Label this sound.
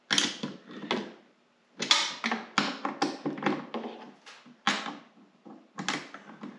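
power drill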